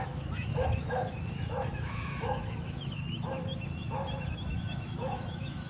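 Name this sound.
animal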